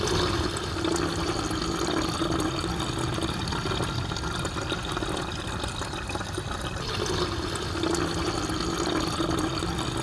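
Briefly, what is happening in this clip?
Whey being poured from a plastic jug through cheesecloth into a plastic cup.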